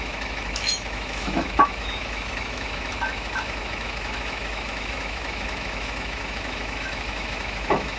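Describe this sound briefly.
Scattered metal clinks and knocks from hand work at a MAN TGS truck's flywheel and clutch.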